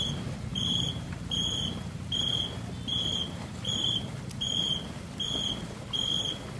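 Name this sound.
whistle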